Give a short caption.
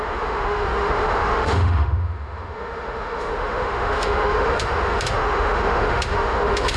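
Handgun shots on an indoor range.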